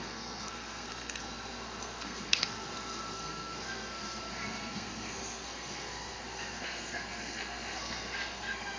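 Steady air-conditioner noise filling the room, with a faint steady whine and one sharp click about two seconds in.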